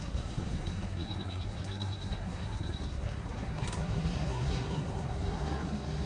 Heraklion Yacht Port - on a pier
port ambience. electric box malfunction, forgotten water hose, roar form the nearby airport, horns form the roundabout
28 September 2012, ~10:00